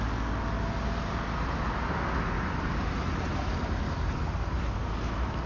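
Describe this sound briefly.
Roadside traffic noise: a steady low rumble with vehicles passing.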